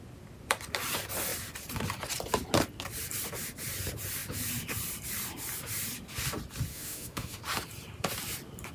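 Hands sliding and rubbing over cardstock in a string of short strokes, starting about half a second in, as a paper panel is pressed and smoothed down onto a card base.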